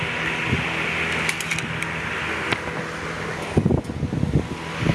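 Steady whir of a fan with a low hum underneath. A few soft knocks come about four seconds in, from handling.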